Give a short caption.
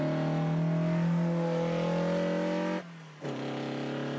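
Tuned Skoda 120L's 1.5-litre Skoda Fabia four-cylinder on individual throttle bodies, revving hard: the engine note climbs and falls again and again as it accelerates and shifts.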